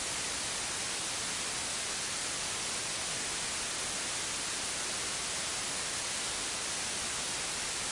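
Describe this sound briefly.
Steady, loud white-noise static hiss, even and unbroken, filling the sound track while the courtroom audio is muted.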